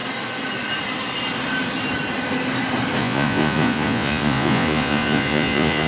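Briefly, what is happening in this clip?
Double-stack intermodal container train rolling past: steel wheels rumbling and clattering on the rails, with steady high-pitched wheel squeal over the top.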